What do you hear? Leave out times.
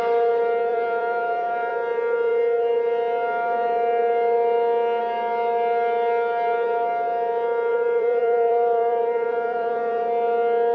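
Tornado warning siren winding up in a rising pitch.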